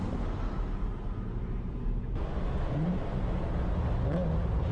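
Car engine and road noise heard from inside a moving car. In the second half the engine's pitch sweeps up briefly several times as it accelerates.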